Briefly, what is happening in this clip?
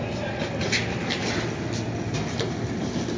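An Amtrak passenger train standing at a station platform with its engines idling, a steady low hum, with a few brief sharp clicks and hisses over it.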